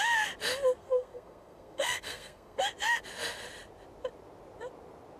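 A woman sobbing hard: high, wavering wails broken by sharp gasping breaths. Near the end a steady hiss begins.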